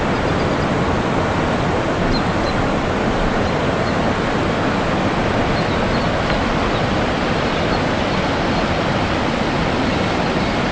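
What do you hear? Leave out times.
Shenandoah River running fast and high, a steady rushing of water.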